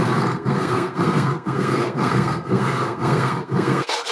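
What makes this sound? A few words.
hand saw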